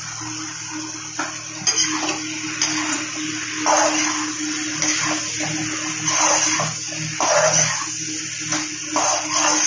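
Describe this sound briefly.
Flat metal spatula stirring elbow macaroni in a kadai, scraping and clinking irregularly against the pan over a steady sizzle from the hot masala.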